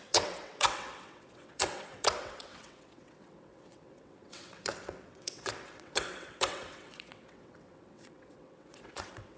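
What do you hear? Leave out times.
White slime with mixed-in beads and sequins being kneaded and squeezed by hand, giving irregular sharp clicks and pops in clusters of a few at a time.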